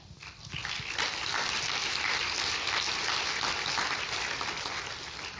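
Audience applauding. It builds up within about a second, then thins out and dies away near the end.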